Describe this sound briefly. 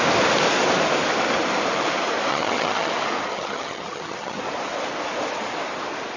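Small waves washing against the shore.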